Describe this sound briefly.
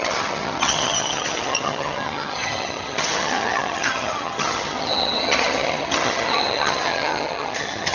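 Badminton rallies: repeated sharp racket strikes on the shuttlecock and short shoe squeaks on the court floor, over steady background chatter.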